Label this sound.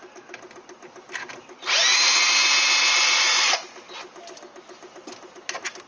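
electric screwdriver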